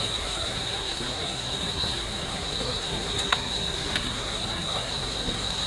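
Toyota FJ Cruiser's V6 engine idling low and steady, with a thin, steady high-pitched drone over it.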